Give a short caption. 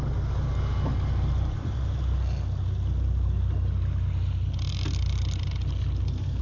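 A boat's engine running with a steady low rumble.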